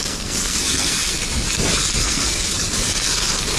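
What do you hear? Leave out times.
Wind buffeting an action camera's microphone during a fast mountain-bike descent, with the bike clattering and knocking over rough trail throughout.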